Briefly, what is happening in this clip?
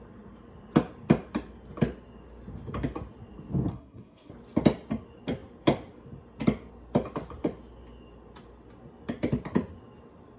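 Irregular sharp knocks and taps of a utensil against a plastic container and bowl as the whipped strawberry cream mixture is scraped in over frozen strawberries, sometimes in quick pairs or clusters.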